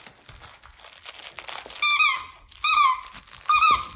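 A dog chewing a plush squeaky toy: soft crinkling and mouthing noises, then the toy's squeaker squeaks three times, about a second apart, in the second half.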